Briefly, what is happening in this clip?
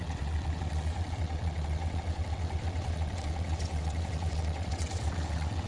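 Ram pickup truck's engine idling steadily: a low, even throb.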